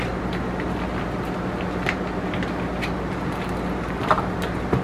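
Scattered light clicks and rustles from handling a package of saucy pre-cooked ribs, over a steady low electrical hum.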